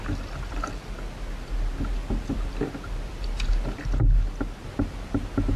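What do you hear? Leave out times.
Kayak paddling: the paddle blades dipping into the water and knocking against the kayak.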